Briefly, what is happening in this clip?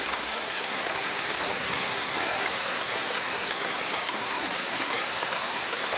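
Heavy rain falling steadily, a continuous hiss of drops.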